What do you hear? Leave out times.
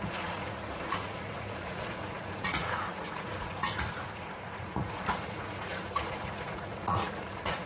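A cooking utensil stirring pork adobo in a pan, with irregular sharp clinks and scrapes against the metal, over a steady sizzle and a low hum.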